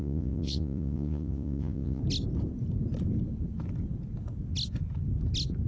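A swallow giving four short, high chirps over the steady low rumble of wind on the microphone.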